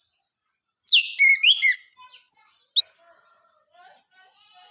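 Chestnut-capped thrush (anis kembang) singing. About a second in comes a run of loud, clear whistled notes sliding down in pitch, then one sharp note, then softer scratchy twittering near the end.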